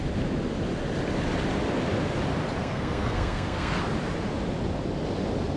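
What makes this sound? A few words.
ocean surf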